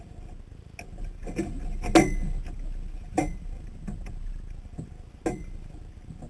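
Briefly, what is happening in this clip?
Water slapping and splashing against a Sunfish sailboat's hull under way, with wind rumbling on the camera mounted to the boat. Sharp knocks and splashes come at irregular intervals.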